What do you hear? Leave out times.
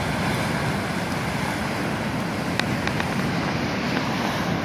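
Ocean surf breaking and washing around chunks of glacier ice, a steady rush of waves with wind on the microphone.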